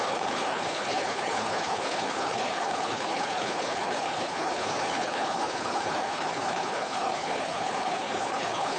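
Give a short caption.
Steady cabin drone of a high-wing light aircraft's engine and propeller in flight.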